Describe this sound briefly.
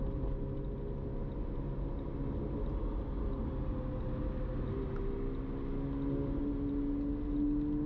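Ferrari 458 Spider's naturally aspirated V8 running at highway cruising speed. The engine note holds steady or drifts slowly, with a few abrupt shifts in pitch.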